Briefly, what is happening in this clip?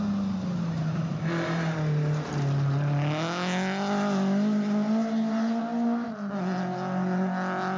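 Rally car engine running hard, its pitch rising and falling as the driver works through the gears and lifts off.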